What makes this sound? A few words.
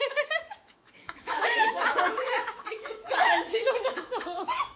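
laughter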